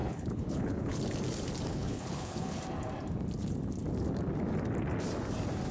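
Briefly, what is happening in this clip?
Wind buffeting the microphone on an open boat deck, with a steady hum underneath and water splashing as the fish-cleaning table is rinsed. The wind noise drops away abruptly several times.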